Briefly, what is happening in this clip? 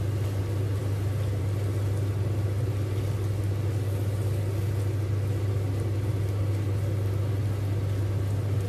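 Steady low electric hum of a running kitchen appliance, such as a cooktop or extractor fan, held at one pitch.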